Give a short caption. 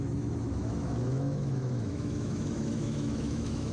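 Minivan engine heard from inside the stripped-out cab, revving up and falling back over and over as the van is driven hard back and forth in a demolition derby.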